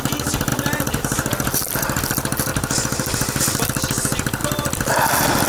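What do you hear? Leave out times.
Motorcycle engine idling with a steady, rapid, even pulse.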